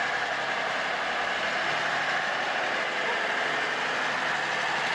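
Massey Ferguson tractor's diesel engine running steadily under load while towing a heavy lorry on a tow bar.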